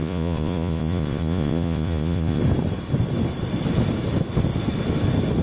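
Motorcycle riding along an open highway: steady engine and road noise with wind rushing and buffeting the microphone.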